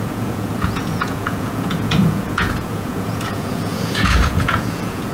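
Mostly near silence, with faint clicks and taps of small plastic projector parts being handled: a sharp single click about two and a half seconds in, and a short cluster of clicks a little past four seconds.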